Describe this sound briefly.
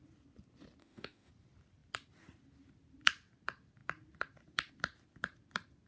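Fidget toys being pressed and handled.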